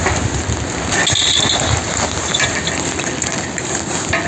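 Hand secateurs clicking and snipping through grapevine canes, with the rasp of the canes being handled on the trellis wires; the loudest cut comes a little over a second in, followed by scattered small clicks.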